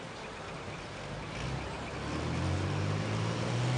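Pro stock pulling tractor's diesel engine revving up at the line, its pitch climbing steadily from about halfway through as it builds for the pull.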